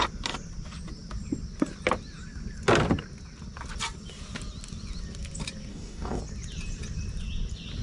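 Outdoor ambience: a steady low rumble and a high steady hiss, with scattered small knocks and clicks and one louder sharp knock about two and a half seconds in. Bird chirps come in near the end.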